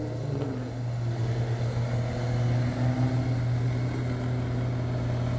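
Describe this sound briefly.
Heavy snow-clearing machinery, including a loader-mounted snowblower and dump trucks, running with a steady low engine drone.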